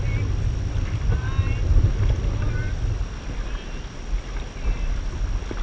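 Dragon boat under way with its crew paddling: a steady low rumble of water rushing past the hull, with occasional sharp knocks and splashes from the paddles.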